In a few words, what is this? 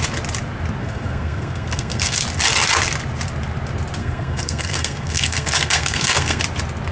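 card pack wrapper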